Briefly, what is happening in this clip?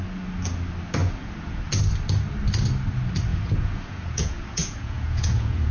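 Casino chips clicking and clacking together as they are counted out and stacked on the felt of a craps table, a dozen or so sharp, irregular clicks.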